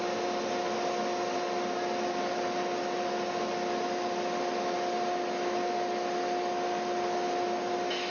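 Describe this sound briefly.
ATC 1325 CNC router's equipment switched on and running.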